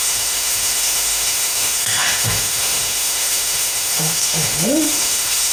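Chopped eggplant pulp sizzling in a frying pan over a gas flame, a steady hiss. A sharp knock about two seconds in, followed by a smaller one.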